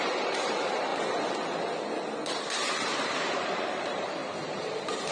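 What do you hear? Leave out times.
Badminton rally.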